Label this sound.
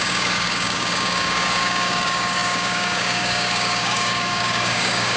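diesel engine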